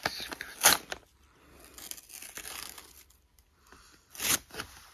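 Paper tearing and rustling as a sticker and tape are peeled off a folded paper gift bag, with two short louder rips, about a second in and again about four and a half seconds in.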